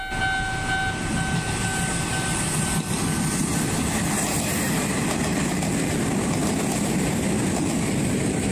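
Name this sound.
level crossing bell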